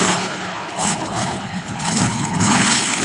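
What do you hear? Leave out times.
Roughneck monster truck's engine revving hard as it drives.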